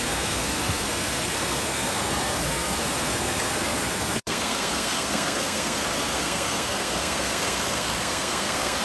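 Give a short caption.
Waterfall: a steady rush of falling water.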